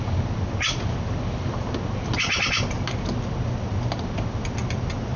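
Steller's jay calling: one short call about half a second in, then a quick run of four calls about a second and a half later. A few faint taps follow.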